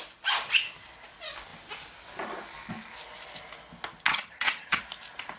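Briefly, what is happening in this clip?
Metal hand tools clinking and scraping against a porcelain toilet bowl base as the bolt caps are pried off and the closet-bolt nut is turned with a socket driver: irregular clicks and clatter.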